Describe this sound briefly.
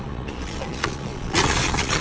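Soft rustling and scraping of paper and cardboard in a few short bursts as a paper coffee cup is handled and lifted out of its cardboard cup holder.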